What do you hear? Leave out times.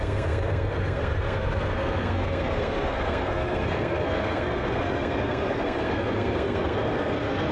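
Long freight train passing behind an electric locomotive, its car-transporter, open and tank wagons rolling by with a steady rumble of wheels on the rails.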